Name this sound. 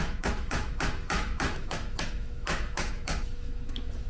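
power drill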